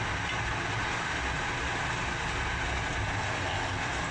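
Gas stove burner running steadily under a wok, a low even rumble with a hiss.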